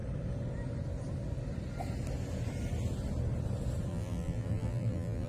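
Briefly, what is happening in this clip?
A motor engine running with a steady low drone.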